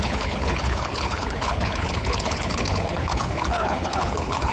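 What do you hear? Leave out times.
Hooves of a group of Camargue horses clip-clopping at a walk on a paved street, with people talking close by.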